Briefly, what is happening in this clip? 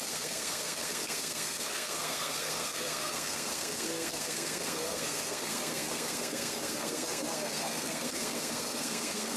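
Drilling fluid gushing and spraying out of a horizontal directional drilling bore around a PVC pipe being pulled back through it: a steady rushing noise, with a machine running underneath.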